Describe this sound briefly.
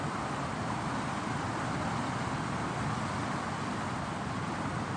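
Fast river running over rapids and past boulders at the bank: a steady, even rush of water that does not change.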